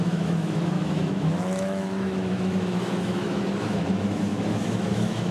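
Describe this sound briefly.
A pack of speedway stockcars racing: several race engines running together at high revs, loud and continuous, their pitch rising and falling as the cars lift off and accelerate through the turns.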